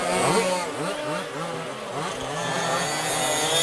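Small two-stroke petrol engines of 1:5-scale RC rally cars revving up and down, the pitch rising and falling again and again with the throttle as the cars race past.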